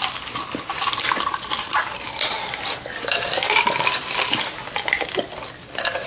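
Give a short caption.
Close-miked eating and drinking sounds: scattered mouth clicks and chewing, sips from a bottle, and light clinks and taps of food and tableware being handled.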